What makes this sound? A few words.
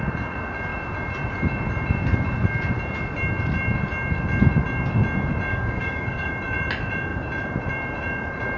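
crossing bell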